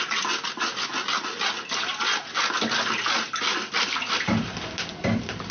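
Quick repeated scraping strokes, about three to four a second, with a few heavier knocks near the end.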